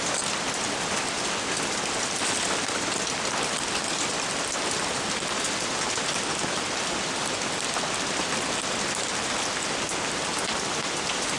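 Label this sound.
ferro rod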